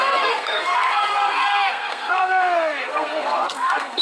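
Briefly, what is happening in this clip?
Many voices on a football sideline shouting and calling out at once, overlapping throughout.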